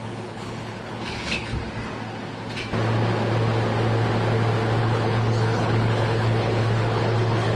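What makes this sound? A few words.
refrigeration fan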